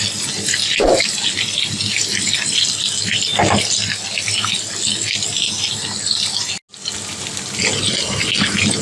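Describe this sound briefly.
Chicken leg pieces deep-frying in hot oil in a karahi: a steady bubbling sizzle.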